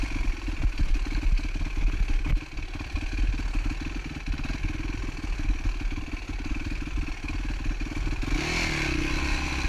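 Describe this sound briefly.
Dirt bike engine running at low revs, with clattering and knocks.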